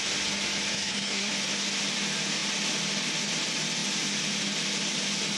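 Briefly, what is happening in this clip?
Fat sizzling steadily in a black steel frying pan on the stove, a continuous hiss that grows slightly louder as the liquid cooks away.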